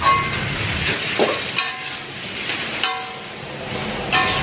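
Fried rice sizzling in a metal wok while a spatula stirs and scrapes it. The spatula strikes the pan four times with a short ringing clank.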